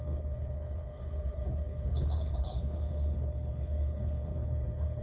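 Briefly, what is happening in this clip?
Locomotive cab while moving at shunting speed: a steady low rumble of running gear on the rails under a steady hum.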